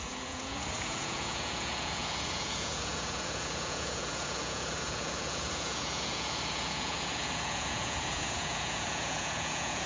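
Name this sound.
slurry spreader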